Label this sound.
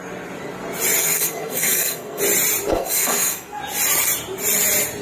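spray paint can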